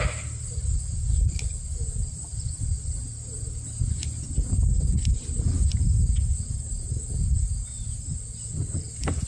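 A sheep bleats once, for about a second, with a quavering pitch. Then come scattered sharp snips of hand blade shears cutting a ram's wool, over a low rumble.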